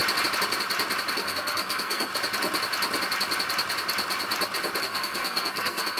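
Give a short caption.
Aster BR 52 live-steam model locomotive running under steam.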